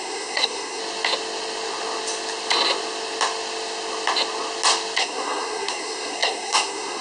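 Fingernails picking at the edge of a smartphone's protective screen film, giving about a dozen sharp small clicks at irregular intervals, with a faint rustle of the film now and then.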